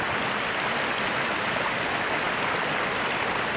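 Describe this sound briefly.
Small waterfall pouring over rocks into a stream: a steady, even rushing of water.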